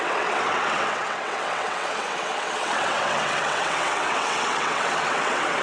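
Massey Ferguson loader tractor's diesel engine running close by, a steady loud drone that grows a little louder about two and a half seconds in.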